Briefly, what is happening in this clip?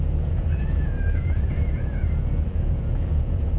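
Cabin noise of a moving city bus: the engine's steady low drone under road and tyre noise, with a few brief sharp clicks from the fittings.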